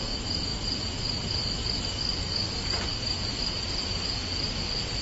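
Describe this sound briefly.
Crickets chirping faintly in a continuous high trill, with three faint clicks spread through it.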